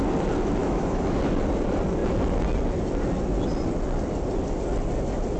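Vintage R1/9 subway car running at speed, heard from inside the car: a loud, steady rumble of wheels and motors.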